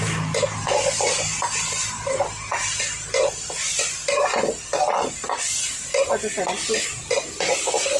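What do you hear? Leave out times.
Steel wok ladle scraping and clanking against a wok over and over as diced vegetables are stir-fried, with light sizzling underneath.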